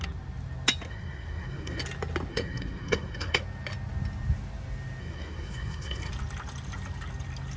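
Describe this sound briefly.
Water poured into a metal camping kettle on a small gas stove, with light metal clinks.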